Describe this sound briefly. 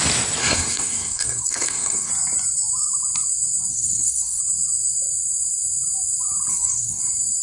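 Insects droning in a steady, high-pitched buzz, with scattered faint bird chirps.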